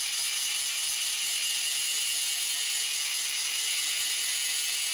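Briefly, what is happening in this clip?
Handheld angle grinder with an abrasive disc grinding steel.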